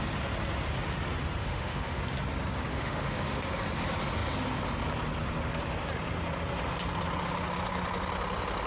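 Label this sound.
car engine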